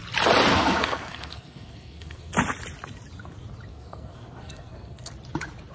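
A brief splash of water, followed about two seconds later by a single sharp knock.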